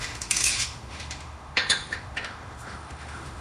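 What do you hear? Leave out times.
Metal lug nuts clinking and being spun onto the wheel studs by hand.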